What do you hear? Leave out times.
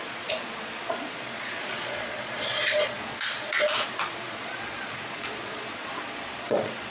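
A glass French press and a metal milk pitcher being handled.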